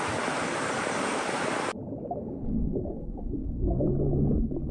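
Steady rush of a river, which turns abruptly muffled about two seconds in as the microphone goes under water; from then on, low muffled gurgling and sloshing of water stirred by the landing net as a rainbow trout is released.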